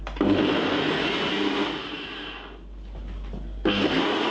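Ninja blender motor running at speed, blending a green smoothie of spinach, apple, ginger and water. It dies down about three seconds in and starts up again loudly near the end.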